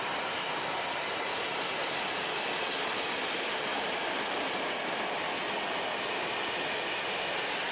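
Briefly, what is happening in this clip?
Freight train of open coal gondola wagons rolling past close by: a steady, loud rumble and clatter of steel wheels on the rails.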